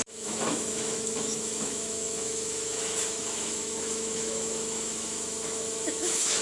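Steady hum of bakery factory machinery, with a low tone and a higher tone held throughout, after a sudden brief dropout at the start. There is a short swish near the end.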